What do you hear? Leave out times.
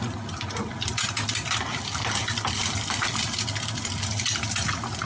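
An egg frying in hot sesame oil: a steady sizzle with frequent sharp crackles and pops of spattering oil.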